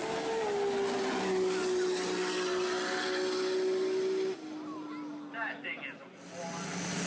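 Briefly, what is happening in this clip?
Drag-racing car engines at full throttle. A loud engine note climbs as a car launches.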